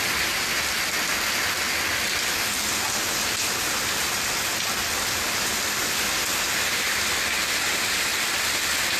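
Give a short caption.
Heavy rain pouring steadily onto paving and standing water in a storm, a dense even hiss.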